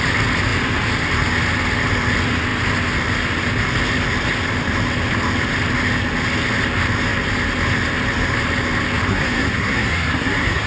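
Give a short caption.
ATV engine running steadily while the quad is ridden, with wind and tyre noise.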